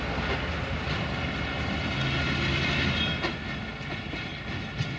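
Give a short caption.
Diesel locomotive passing close at low speed, its engine running loudly and its wheels clicking over rail joints.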